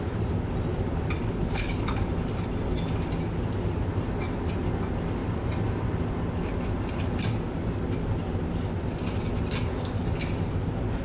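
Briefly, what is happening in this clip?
Scattered light metallic clicks and clinks of cables and fittings being handled against a metal outlet box, over a steady low hum.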